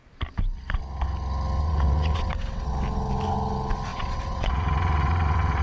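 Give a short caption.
Mini excavator's diesel engine running steadily, heard from the operator's seat, with a few sharp knocks from the machine.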